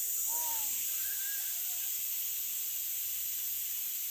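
A loud, steady high-pitched hiss that starts suddenly and holds without change, with a faint voice briefly early on.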